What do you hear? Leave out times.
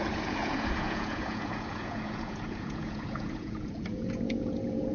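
Small electric outboard motor running with a steady whine as the plywood boat pulls away, with water washing against the hull.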